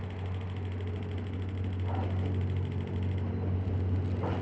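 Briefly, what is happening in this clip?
Diesel train approaching and running past.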